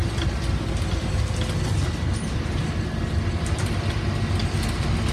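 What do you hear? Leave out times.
Cabin sound of a Scania OmniCity bus under way: its nine-litre five-cylinder diesel engine running along with a steady low road rumble, and scattered small rattles and clicks from the bodywork.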